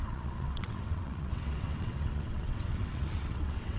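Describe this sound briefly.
Fillet knife working a fish fillet on a plastic cleaning board: a few light clicks and knocks.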